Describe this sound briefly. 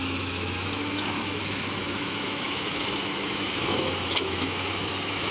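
L&T-Komatsu crawler excavator working, its diesel engine running steadily under load while the bucket scrapes and crunches through dry sand.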